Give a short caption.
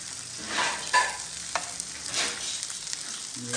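Paneer slices shallow-frying in oil in a nonstick pan, sizzling steadily. Over the sizzle come repeated short scrapes and taps of a metal spoon against the pan as the pieces are turned.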